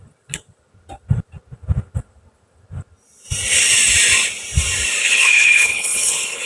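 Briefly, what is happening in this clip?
A few light taps and knocks of handling.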